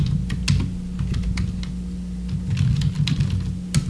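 Computer keyboard typing: irregular runs of key clicks with a short pause about halfway through, over a low steady hum.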